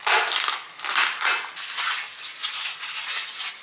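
Kitchen knife slitting open a plastic meat package, with the plastic crinkling: a sharp cutting stroke just after the start and two more about a second in, then softer rustling as the bag is handled.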